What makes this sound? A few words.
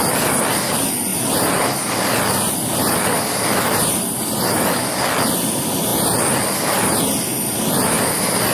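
hand tool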